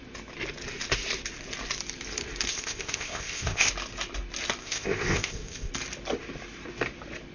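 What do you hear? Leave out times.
Foil trading-card booster packs crinkling and crackling irregularly as they are lifted out of their box and handled.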